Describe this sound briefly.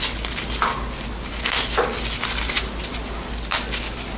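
A cut-crystal mixing glass set down on the counter with a knock.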